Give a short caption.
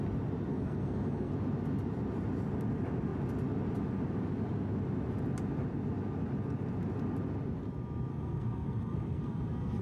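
Steady roar of an airliner's engines and rushing air heard from inside the cabin during descent.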